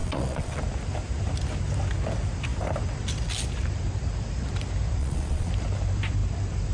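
Scattered light clicks, knocks and rustles of cooking gear and plastic containers being handled on a picnic table, with footsteps on a concrete pad, over a steady low rumble.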